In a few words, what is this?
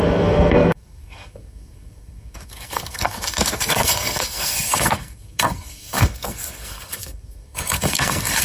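fireworks; packaging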